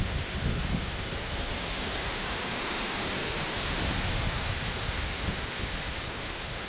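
Strong storm wind rushing through tree canopies, with gusts buffeting the microphone in a steady low rumble under a constant hiss.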